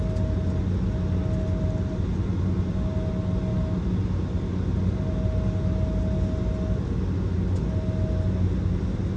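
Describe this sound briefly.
Cabin noise of an Embraer 170 taxiing: its GE CF34-8E turbofan engines running at idle as a steady low drone. A thin tone sits above the drone, repeatedly dropping out and coming back.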